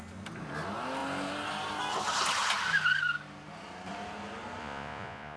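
A car accelerating hard past, its engine note rising, with a short wavering tyre squeal about two and a half seconds in. The sound then drops away to a steady low engine idle heard from inside a car's cabin.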